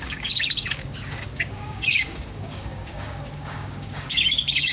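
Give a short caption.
A flock of budgerigars chirping and chattering in short, scattered bursts.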